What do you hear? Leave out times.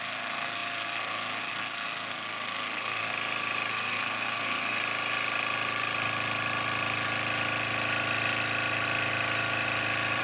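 Bowman M140 model steam engine running fast on live steam, a rapid mechanical beat that holds steady and even.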